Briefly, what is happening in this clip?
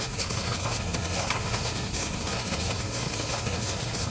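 Benassi 20 HP compact tractor's engine running steadily under load while it drives a Selvatici series 120.35 spading machine through the soil, with a rapid, dense mechanical clatter from the working rig.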